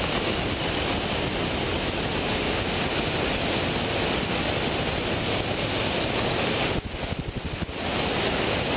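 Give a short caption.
Loud steady wind rush on the microphone of a camera riding on a moving motorcycle, the rider's own speed causing it.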